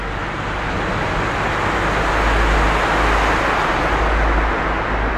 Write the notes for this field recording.
Mériadeck is the “post-apocalyptic” concrete district of Bordeaux. It was built in the 1960’s, wiping out a former working-class neighborhood that had become unhealthy.